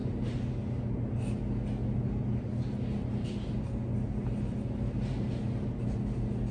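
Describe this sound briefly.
Pen scratching and tapping lightly on paper worksheets, in short irregular strokes, over a steady low hum.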